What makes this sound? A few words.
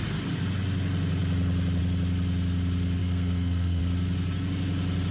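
car engine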